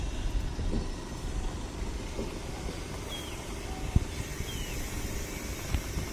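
Uneven low outdoor rumble on the bank of the fast, flooded river, with two short falling chirps about halfway through.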